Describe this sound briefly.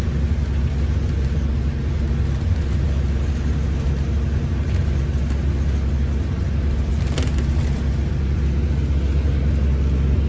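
Scania Irizar Intercentury coach in motion, heard from inside the passenger cabin.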